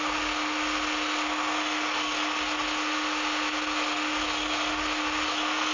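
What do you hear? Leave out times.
Red immersion blender with a whisk attachment running at a steady speed, whipping body butter. A steady motor hum with a faint whirring hiss.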